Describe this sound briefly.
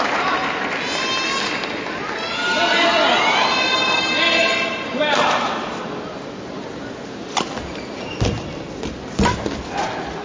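Badminton rally in a large hall.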